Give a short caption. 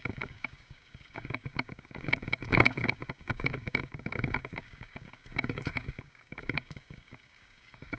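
Mountain bike rattling and clattering as it rides fast over a rough dirt forest trail, with tyre noise and irregular knocks from the bike over bumps. A few sharper knocks stand out.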